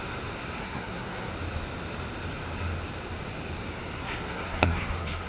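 Surf breaking and washing over a rocky shore, heard muffled through a GoPro's waterproof case as a steady wash of noise with a low rumble. Near the end come a few sharp, loud knocks.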